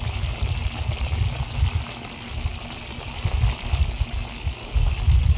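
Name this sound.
wind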